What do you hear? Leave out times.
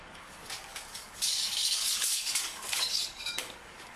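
Hand tools and wooden trim boards being handled on a concrete floor.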